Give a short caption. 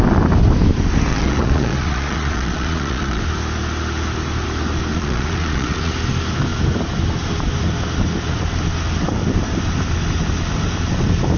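Motorcycle engine running steadily while riding along, with wind rumble on the microphone.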